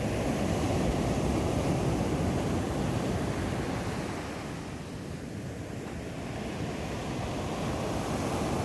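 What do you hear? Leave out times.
Sea surf breaking on a sandy beach in the swell after a typhoon.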